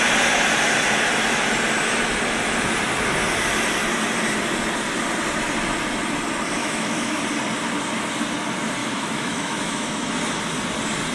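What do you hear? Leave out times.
Blue Angels F/A-18 Hornet's GE F404 jet engines starting up: a steady turbine whine and hiss.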